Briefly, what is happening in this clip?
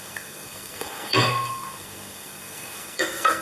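Metal ladle knocking and clinking against a stainless steel saucepan while hot broth is ladled out.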